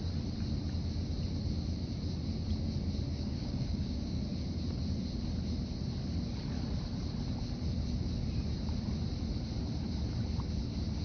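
Cicadas singing in a steady, unbroken high-pitched chorus, over the low steady rumble of the Mega Express Four ferry's engines as it sails out of harbour.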